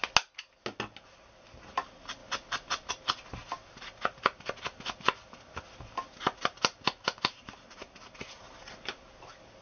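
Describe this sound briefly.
A foam ink blending tool dabbing and scuffing in quick repeated taps along the edges of a card.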